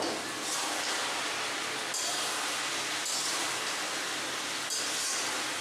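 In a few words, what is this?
cooking pan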